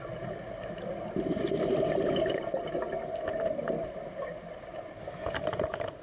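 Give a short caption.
Scuba diver breathing through a regulator underwater.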